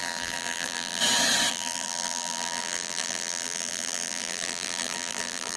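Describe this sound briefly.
Vacuum cleaner running steadily with a constant high whine, sucking dust and pet hair out from around a refrigerator's condenser coils.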